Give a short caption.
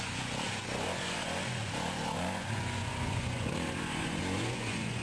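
Honda XL250R dirt bike's single-cylinder four-stroke engine being ridden, revving up and easing off again and again.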